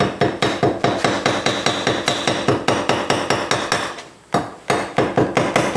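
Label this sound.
hammer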